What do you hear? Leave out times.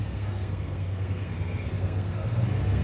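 Street traffic.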